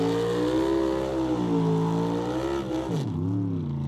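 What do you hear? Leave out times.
Lifted Chevrolet mega truck's engine held near full throttle while it pulls a weight-transfer sled.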